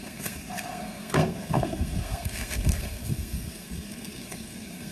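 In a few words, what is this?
salt shaker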